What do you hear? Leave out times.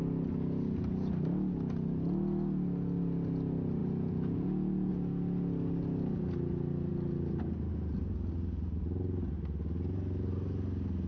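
A motor vehicle's engine running while under way, its pitch rising and falling again and again as the throttle and speed change.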